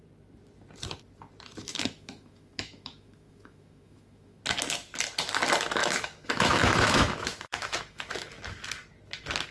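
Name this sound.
hand mixer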